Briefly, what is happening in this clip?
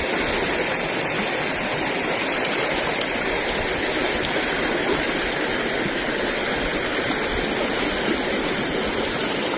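Water of a shallow, rocky stream running steadily.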